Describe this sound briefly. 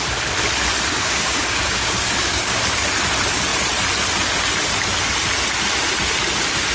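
Park fountain's spray jet splashing steadily back into its round water basin.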